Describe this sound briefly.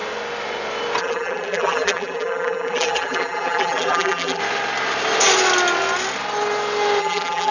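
Skid-steer loader's engine running hard as the machine works a load of dirt.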